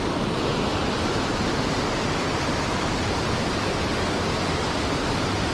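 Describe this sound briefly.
Rocky mountain stream rushing over boulders in small cascades: a steady, even rush of white water close by.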